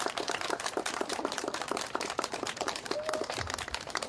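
A small crowd applauding: dense, irregular hand claps from many people at once, with a brief voice near the end.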